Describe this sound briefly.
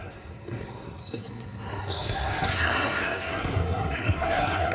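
A basketball bouncing and thudding on a hardwood gym floor during play, with sneakers squeaking and players' voices, echoing in a large sports hall.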